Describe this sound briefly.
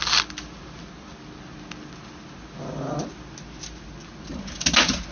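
Rustling and crackling of fusible-backed applique fabric being peeled up and handled on a non-stick applique pressing sheet, in short bursts.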